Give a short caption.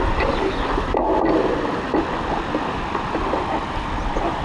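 Wind rumbling on a handlebar-mounted camera's microphone over a steady hiss, with a few sharp clicks and knocks.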